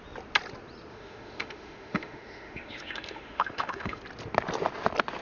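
Small birds chirping in short, high notes, with scattered sharp clicks and light knocks that come thicker in the second half.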